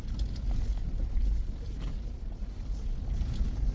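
Vehicle driving slowly over a rough, muddy dirt road, heard from inside the cab: a steady low rumble of engine and tyres with small knocks from the bumps.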